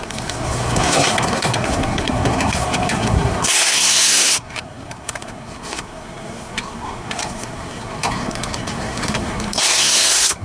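A power tool spinning a socket to back out the brake caliper bolts, in two short bursts about six seconds apart, with clicks of metal tools on the caliper in between.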